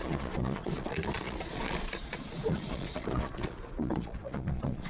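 Scattered knocks, thumps and clatter of a red snapper being loaded into a boat's under-seat fish box, the hinged seat lid lifted and the fish handled with a lip gripper, over a steady low rumble.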